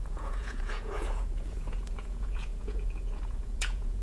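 A person biting into a burger and chewing it, with wet mouth sounds and small clicks. There is one sharper click near the end.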